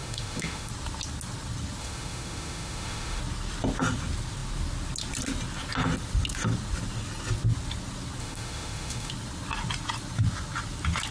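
Spatula stirring a thick chicken and potato curry in a pot: scattered, irregular soft clicks and knocks of the utensil against the pot.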